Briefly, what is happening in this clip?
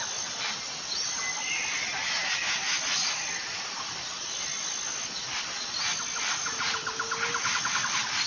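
Birdsong over a steady insect chorus.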